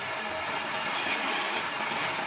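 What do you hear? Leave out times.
Wood lathe running under its electric motor while a hand-held turning tool cuts into the spinning wood blank: a steady scraping, shaving noise over the motor's drone, swelling slightly as the cut varies.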